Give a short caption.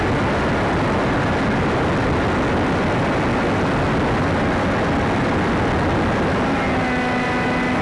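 Brushless electric motor and 6x5 propeller of an AXN foam RC plane, heard onboard under heavy wind rush on the camera's mic.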